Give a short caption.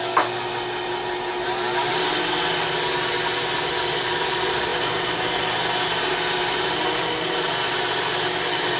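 Sunbeam Mixmaster stand mixer running steadily, its beaters whipping butter and cream cheese in a stainless steel bowl.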